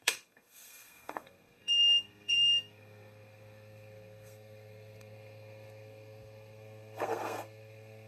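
Anet A3 3D printer powering on: a click, then two short high beeps from its buzzer about one and a half seconds in, as its control screen starts up. A steady low hum rises into place and runs on as the machine idles, with a brief noise near the end.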